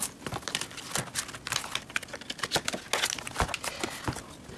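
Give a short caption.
Paper prop banknotes and envelopes being handled.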